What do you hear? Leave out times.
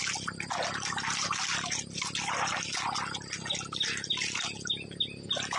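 Water splashing, trickling and pouring in irregular bursts as a person bathes in shallow water, scooping with a bucket and dipping a cloth.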